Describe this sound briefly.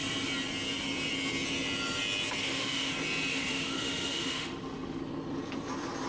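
Drill press running with a steady motor hum under a hiss.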